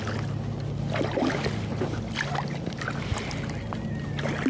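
A hooked bass splashing at the water's surface as it is played in to the bank: a few small splashes and sloshes over a low steady hum.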